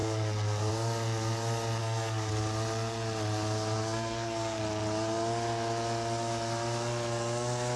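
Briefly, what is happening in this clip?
Petrol string trimmer (whipper snipper) running at high revs while cutting grass, its engine pitch wavering up and down with the throttle.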